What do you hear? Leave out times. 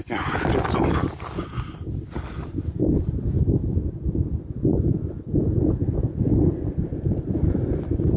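Wind buffeting the microphone in gusts, with a walker's footsteps over stony ground.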